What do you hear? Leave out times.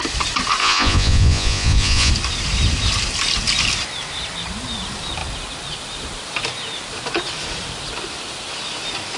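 Water running from an outdoor sink tap into a plastic chicken waterer, with knocks of the waterer being handled and a low rumble.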